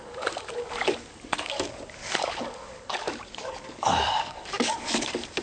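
A freshly landed crucian carp splashing and flapping while being handled, with irregular knocks and clicks of handling gear.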